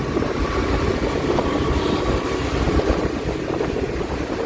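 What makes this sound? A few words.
motorcycle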